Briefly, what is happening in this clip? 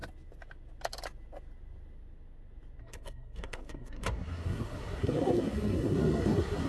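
A few clicks from the dashboard controls.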